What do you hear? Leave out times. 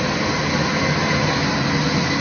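Electric-motor-driven vertical band saw running steadily while a wooden plank is fed through the blade. It makes a continuous mechanical whine with a strong high hiss of the blade cutting timber, and the hiss shifts in strength a couple of times as the cut goes on.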